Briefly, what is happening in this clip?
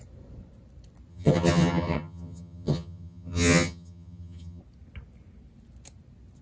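Clear adhesive tape pulled off its roll and snipped with scissors, four short rasping bursts in all.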